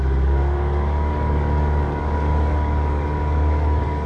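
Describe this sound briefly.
Tohatsu 25 hp outboard motor running under way.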